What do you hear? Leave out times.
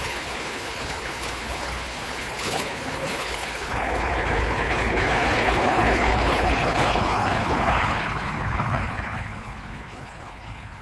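Shallow river water flowing and rippling, a steady rushing hiss.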